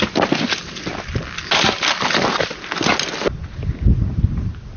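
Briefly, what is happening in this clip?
Footsteps crunching on loose rock and gravel.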